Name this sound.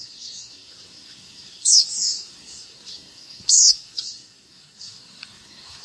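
white-eye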